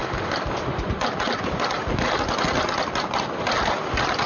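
A string of firecrackers going off on a road: a rapid, irregular crackle of sharp bangs.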